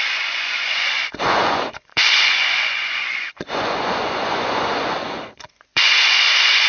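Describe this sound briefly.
Breathing through an MBU-12 oxygen mask.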